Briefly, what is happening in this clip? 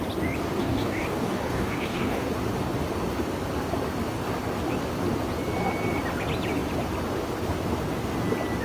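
A river rushing steadily, with small birds calling over it throughout in short chirps, quick runs of repeated chirps and a few brief whistles.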